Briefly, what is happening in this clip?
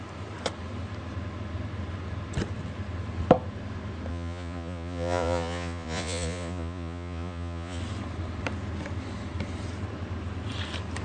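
Cardboard packaging handled by hand: a box sleeve and a foam-lined lid being slid and lifted.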